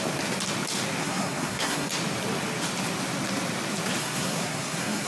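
Quick, light footsteps on indoor artificial turf during an agility-ladder drill: a scattering of short taps over the steady background noise of a large indoor hall.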